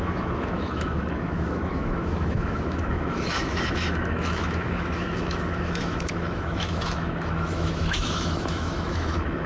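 Steady low hum of a boat motor running throughout, with a few light clicks and taps.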